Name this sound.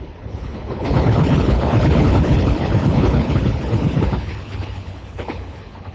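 train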